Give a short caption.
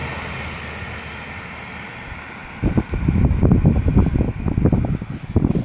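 Siemens Velaro RUS "Sapsan" high-speed electric train going by at speed.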